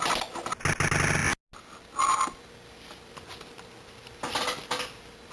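Loud rattling clatter about a second in, then a short clack and a brief rustle a few seconds later, over a steady hiss with a faint hum.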